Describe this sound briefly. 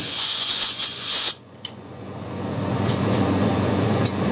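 Metal lathe running while a 10 mm reamer is fed through a drilled hole in a spinning bar: a steady mechanical hum.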